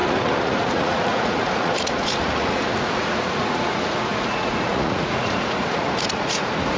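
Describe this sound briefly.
Steady hiss of rain falling.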